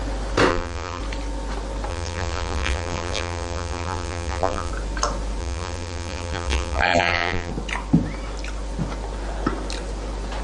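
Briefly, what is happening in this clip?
A man chewing food he picks by hand from a plate.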